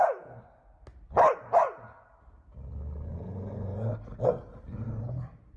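A dog barks twice in quick succession, and a second later barks twice more. It then growls low for a few seconds, broken by one more bark.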